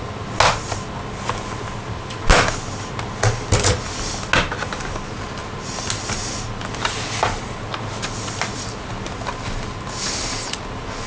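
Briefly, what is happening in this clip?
Clips of a Dell Inspiron 11 3000 laptop's bottom case snapping loose as a plastic pry tool is worked along the seam: irregular sharp clicks.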